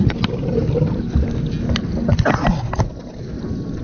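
Low steady rumble of a boat's motor with several sharp knocks over it, the loudest a quick cluster of three about two and a half seconds in.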